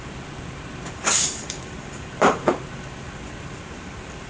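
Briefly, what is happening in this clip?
Small scattered clicks and taps of hands and tools working cleaner into a cassette recorder's multifunction switch.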